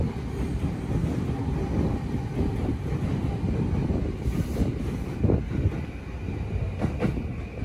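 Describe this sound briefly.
JR East 209 series 2200 electric train (the B.B.BASE set) running past along the platform, with continuous wheel-and-rail running noise.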